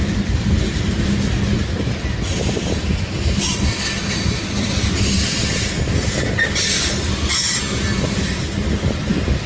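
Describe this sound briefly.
Freight train of covered hopper cars rolling past: a steady low rumble of wheels on rail.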